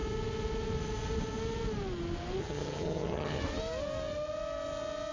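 The brushless motors of a 5-inch FPV racing quadcopter whine steadily. The pitch dips about halfway through, then climbs higher as the throttle comes up, and the separate motors briefly sound at different pitches. Wind rush from the props and airflow on the onboard camera's microphone sits underneath.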